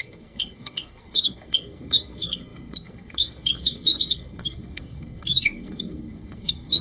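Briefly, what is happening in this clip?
Portable wind-up gramophone being wound by its crank.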